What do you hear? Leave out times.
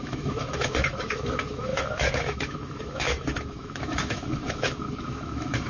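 Kitchen utensils knocking and clinking against a cooking pot.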